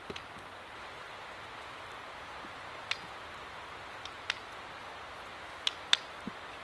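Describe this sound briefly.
Sparse sharp clicks and knocks of wooden sticks and tools being handled, over a steady soft outdoor hiss.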